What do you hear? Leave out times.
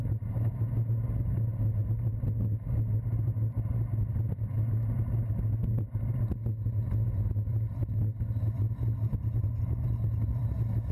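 Steady low rumble of road vibration and wind picked up by a handlebar-mounted GoPro Hero 2 as the bicycle rides over wet city streets in traffic.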